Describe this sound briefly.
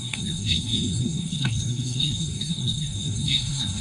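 Steady high-pitched chorus of crickets or other insects over a low, steady rumble, with a few light clicks and rustles as bamboo sticks and bait are handled while the bird snare is set.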